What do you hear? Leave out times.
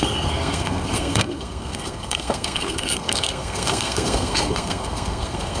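Domestic pigeons cooing again and again, with bursts of wing flapping.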